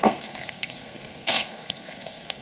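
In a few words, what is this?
foil wrapper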